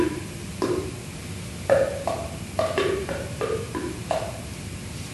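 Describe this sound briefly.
A detached clarinet section played percussively.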